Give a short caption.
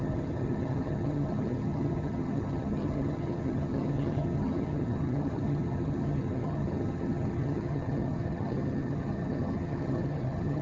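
Cabin noise of an Airbus A321 climbing out: a steady, unbroken drone of jet engines and airflow, with a few constant hum tones running through it.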